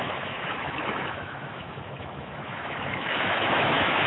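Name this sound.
surf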